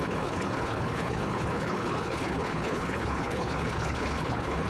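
A pan of beans in tomato sauce simmering on the hob, a steady bubbling.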